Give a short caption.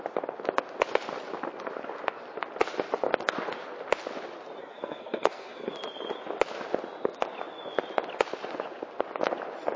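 New Year's Eve fireworks: a dense, unbroken barrage of bangs and crackling firecrackers going off all around.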